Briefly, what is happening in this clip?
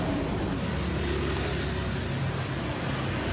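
Steady street noise: traffic running with a constant low engine hum.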